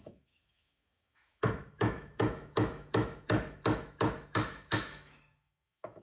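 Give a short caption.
Sharp taps driving small brass oilers into drilled oil holes in the mini lathe's metal slide.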